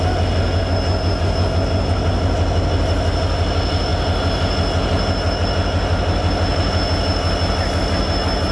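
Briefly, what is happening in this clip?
EMD diesel locomotive's two-stroke engine humming steadily and deeply as it pulls a passenger train slowly away, with a thin steady high whine above the hum.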